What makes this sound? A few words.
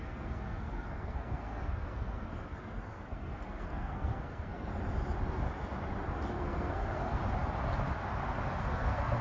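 road traffic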